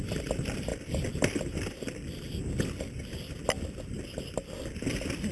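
Mountain bike rattling and knocking over rough ground at speed, with wind buffeting the microphone and several sharp clacks from the bike.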